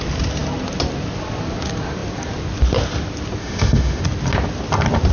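Small clicks and taps of 3D-printed plastic suspension parts and a thin metal rod handled and fitted together close to the microphone, scattered at first and coming thicker and sharper from about halfway through.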